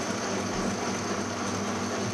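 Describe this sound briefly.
Countertop blender switching on and running, its motor and blades churning a liquid smoothie with a steady, dense noise.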